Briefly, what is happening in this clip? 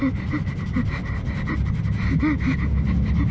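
A man breathing hard and panting.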